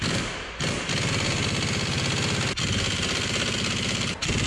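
Pneumatic impact wrench hammering in long bursts with brief pauses between them, working a bolt at the rear wheel hub during suspension removal.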